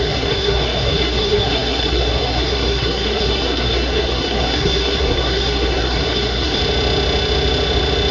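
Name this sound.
lathe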